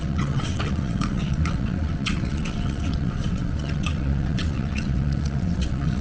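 A person chewing and eating, with irregular sharp clicks from the mouth over a steady low hum.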